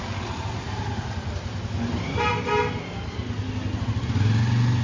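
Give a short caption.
Road traffic running steadily.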